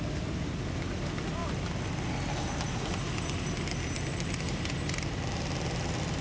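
Several dirt bike and quad engines running together, a loud steady engine noise with no clear break.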